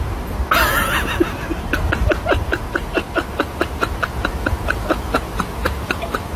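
A bulldog grunting in short, rhythmic snorts, about four a second, as it wriggles on its back in the dirt. A brief rush of noise comes about half a second in.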